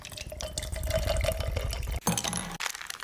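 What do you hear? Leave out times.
Close-up mouth sounds of a person eating spicy instant noodles with chopsticks: soft chewing and slurping with small wet clicks.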